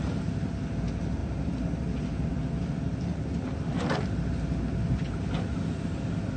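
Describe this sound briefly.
Steady low rumble of a marine engine with a thin steady hum over it, and sharp clicks now and then.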